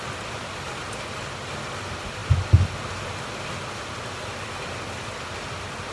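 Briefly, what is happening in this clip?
Small hammer tapping the barrel wedge of an 1851 Navy revolver back into place.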